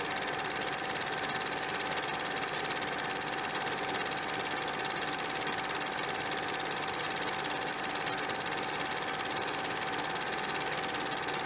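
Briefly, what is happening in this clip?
A steady mechanical whirring with a constant hum in it, unchanging throughout.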